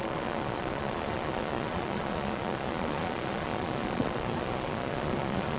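River water rushing steadily over rocky rapids, an even, unbroken wash.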